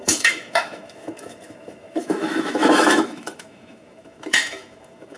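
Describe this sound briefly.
Workshop tool work on metal parts: scattered clicks, knocks and short scraping strokes.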